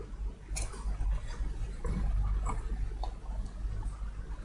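Several faint, scattered clicks and taps of small metal reballing tools and a BGA stencil being handled, over a low steady hum.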